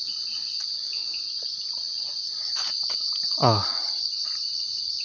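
Crickets trilling in a steady, high-pitched chorus. About two-thirds of the way through, a person's voice makes one short sound that falls in pitch.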